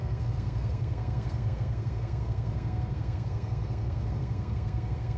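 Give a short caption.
Steady engine drone and road noise inside a Scania K360EB4 coach with an Irizar i6 body on the move, running evenly with a faint steady whine above the low hum.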